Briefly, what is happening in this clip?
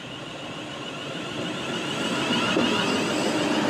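London Northwestern Railway Class 350 electric multiple unit moving slowly past at close range, its wheels and motors giving a steady high whine over the running noise.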